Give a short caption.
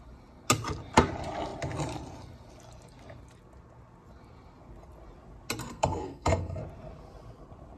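A metal slotted spoon stirring rice and meat through boiling broth in a pan, sloshing and scraping.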